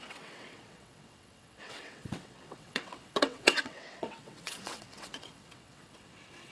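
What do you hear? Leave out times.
Irregular clicks and knocks from objects being handled close to the microphone. They come in two clusters, with a quieter stretch between.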